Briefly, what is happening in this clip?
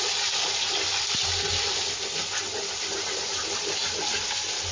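Masala paste sizzling in hot oil in a pan while a wooden spoon stirs the freshly added ground spices into it.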